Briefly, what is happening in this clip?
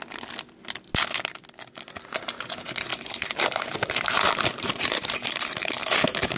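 Foil wrapper of a trading card pack crinkling and tearing as it is opened by hand.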